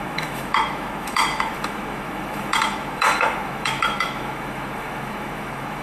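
Kitchen tongs clicking and clinking against a glass bowl while sugar-glazed fried sweet potato slices are lifted out: about ten sharp clicks in irregular clusters over the first four seconds or so, over a faint steady hum.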